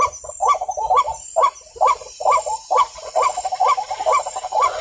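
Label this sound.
waterhen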